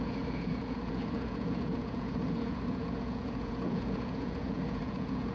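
A steady low hum of background noise, with no distinct sounds standing out.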